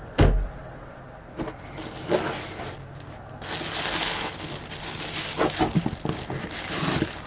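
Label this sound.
packaging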